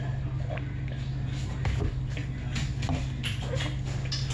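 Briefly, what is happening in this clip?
Drinking from a plastic cup, with a few short knocks from the cup being handled.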